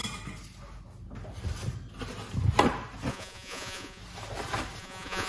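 A few scattered soft knocks and handling noises, the loudest about three seconds in.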